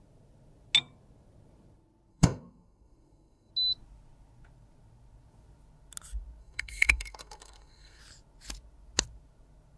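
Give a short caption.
A metal spatula scraping and smoothing soft lipstick, with several sharp taps and clicks scattered between the soft scrapes.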